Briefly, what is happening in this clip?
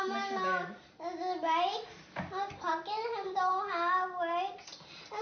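Children's voices talking, the words not made out.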